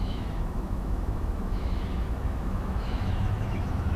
Soundscapes > Nature
Evening birds relaxation 2
Calm birds singing in the late afternoon. Recorded on a iPhone 14 Pro Max with a TX wireless mic
ASMR, birds, calm, relax, Relaxation